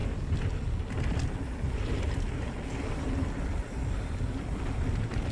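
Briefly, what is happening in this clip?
Wind buffeting a helmet-mounted GoPro inside its windscreen while riding a mountain bike fast down a dirt trail: a steady low rumble with a few sharp knocks.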